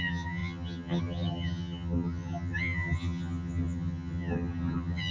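Cat meowing: three short meows that rise and fall in pitch, one near the start, one about two and a half seconds in and one at the end, over a low steady rumble.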